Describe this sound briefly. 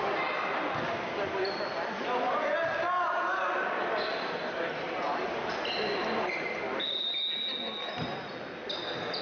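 Gymnasium hubbub: many spectators and players talking at once in a large echoing hall, with a basketball bouncing on the hardwood floor and a few short high squeaks.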